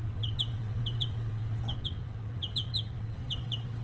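Baby chick, about nine or ten days old, peeping: short high peeps, mostly in twos, a pair a little under every second.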